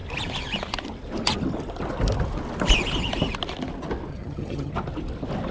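Wind buffeting the microphone over water slapping against a small aluminium boat, with scattered knocks and a brief high squeak about two and a half seconds in.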